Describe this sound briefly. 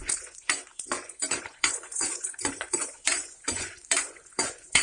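Steel spatula scraping and clinking against a stainless-steel kadai in quick, irregular strokes. It is stirring peanuts, chana dal and dried red chillies frying in a little oil until they turn reddish.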